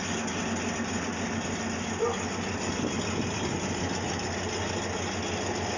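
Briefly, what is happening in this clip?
A 383 Magnum big-block V8 in a 1969 Plymouth Road Runner idling steadily.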